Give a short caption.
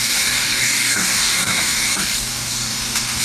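Small electric bead-drilling machine running, its motor spinning a fine drill bit into wooden beads: a steady high-pitched whirr with a few brief knocks.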